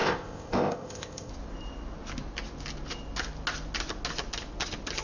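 A tarot deck being shuffled and handled on a table. Two sharp knocks come near the start, then a run of quick, irregular card clicks and slaps.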